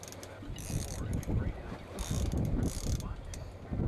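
Fishing reel clicking and ratcheting while a hooked fish is fought on a rod. Wind buffets the microphone in gusts, the loudest sound, about a second in, around two and a half seconds and near the end.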